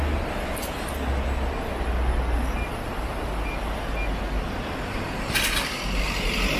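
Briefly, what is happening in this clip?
Street traffic: a motor vehicle passes close.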